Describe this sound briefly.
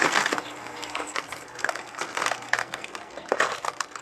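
Screw log splitter's threaded steel cone turning and boring into a pine round, the wood crackling and splintering as it is forced apart, with several sharp cracks over the steady running of the drive.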